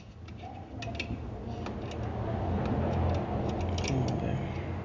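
Small scattered clicks and scrapes as fingers turn a hex-head bolt with its washers into a metal windshield bracket, over a low rumble of handling noise that swells in the middle.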